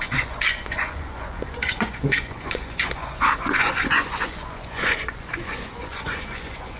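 A dog making short, irregular breathy noises as it plays, nosing and chasing a ball across grass.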